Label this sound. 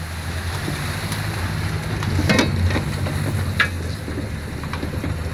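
car engine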